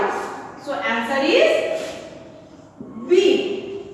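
A woman speaking in short phrases with pauses between them.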